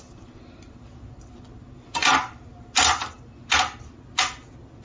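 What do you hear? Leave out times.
Peanut-jaggery brittle (gajak) snapping as hardened pieces are broken off the slab along the score lines: two faint clicks.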